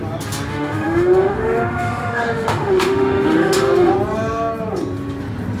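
Cattle mooing in the sale-barn pens: several long, drawn-out calls that rise and fall, overlapping one another. Two sharp knocks come near the middle.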